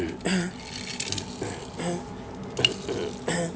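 A young child making short wordless vocal noises while playing, four or five brief bursts spread through, with a sharp click about two and a half seconds in.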